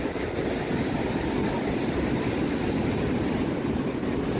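Steady rushing noise of surf breaking on a sandy beach, mixed with wind on the microphone.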